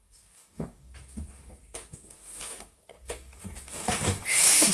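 Light knocks and scuffles as a baby pig-tailed macaque clambers about a wooden bed headboard, then a loud rustle near the end as it leaps down into the mosquito net.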